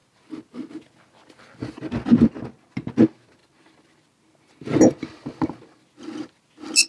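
Hands handling the old electric motor's end bell, shaft and switch box: irregular scrapes, light knocks and clicks of metal parts being moved, with a louder knock about halfway and a sharp click near the end.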